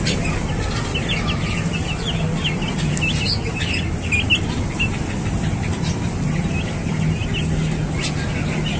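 Young chicks peeping: a scatter of short, high peeps, most of them in the first half, while they peck at grain.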